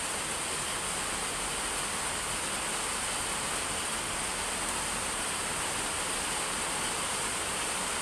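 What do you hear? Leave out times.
Heavy rain falling, a steady even hiss.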